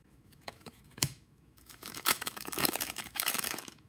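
A couple of light clicks, then about two seconds of crinkling and tearing from the foil wrapper of a trading-card pack as it is handled and ripped open.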